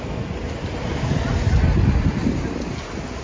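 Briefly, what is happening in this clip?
Outdoor city street ambience.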